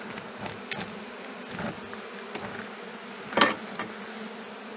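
Honeybees humming steadily from an open hive, with a few clicks and scrapes of a metal hive tool on the wooden frames; the loudest knock comes about three and a half seconds in.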